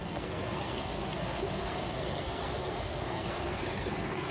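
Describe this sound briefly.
Sewage water in an open sewer channel flowing and trickling steadily where it is diverted off to a treatment plant.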